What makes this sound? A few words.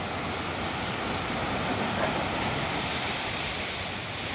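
wind and surf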